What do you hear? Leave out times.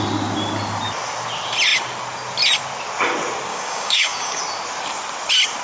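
A bird calling nearby.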